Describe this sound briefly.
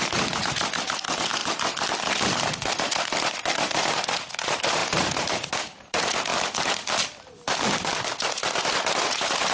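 Firecrackers going off in a dense, rapid crackle of bangs.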